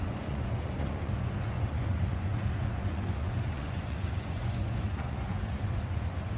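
Norfolk Southern intermodal freight train rolling past: a steady low rumble of the cars' wheels on the rails, with a constant low hum under it.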